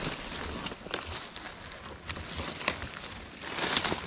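Footsteps through dry leaf litter and brush, with leaves rustling and twigs crackling; the steps quieten in the middle and grow louder again near the end.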